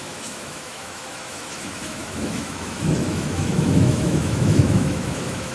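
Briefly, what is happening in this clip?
Heavy rain falling steadily.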